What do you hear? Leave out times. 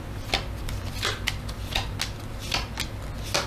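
Tarot cards being shuffled and handled by hand.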